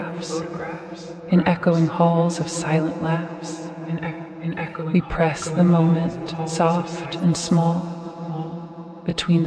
Speech > Solo speech
Memories Poem
A short poem about memories